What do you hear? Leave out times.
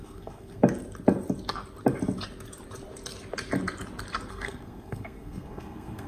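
Miniature dachshund eating raw venison and sprats from a ceramic bowl: wet chewing, biting and licking.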